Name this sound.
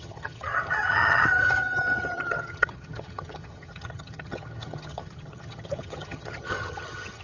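rooster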